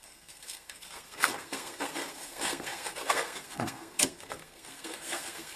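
Handling noise from a Depron foam RC model airframe being gripped and turned over: irregular rubs and light knocks of hands on foam, with a short falling squeak about three and a half seconds in.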